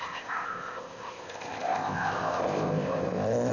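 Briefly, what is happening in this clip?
Rally car engines at full throttle in three cuts: a small rally hatchback revving hard, its pitch climbing and dropping through quick gear changes.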